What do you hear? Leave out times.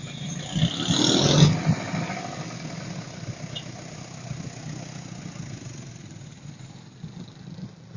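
Street traffic: car and motorcycle engines idling and running at low speed in a steady low hum.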